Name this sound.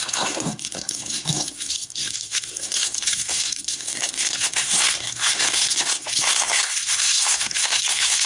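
candy wrapper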